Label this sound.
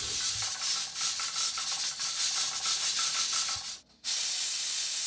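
pressure cooker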